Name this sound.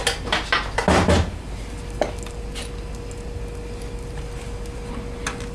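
brush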